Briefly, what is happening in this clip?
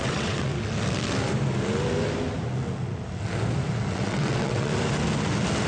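Several demolition derby cars' V8 engines running and revving together: a loud, steady din whose pitch rises and falls as the drivers push against each other.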